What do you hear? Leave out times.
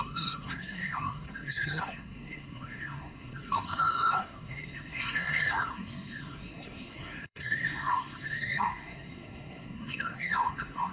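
Black-naped oriole (kepodang) singing.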